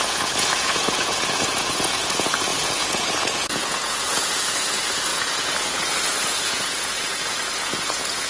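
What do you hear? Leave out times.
Cornflour-coated squid deep-frying in hot vegetable oil in a saucepan.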